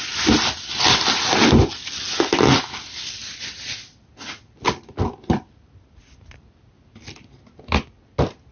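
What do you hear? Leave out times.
Plastic bubble wrap crinkling and crackling as it is pulled off a boxed action figure, with sharp crackles throughout.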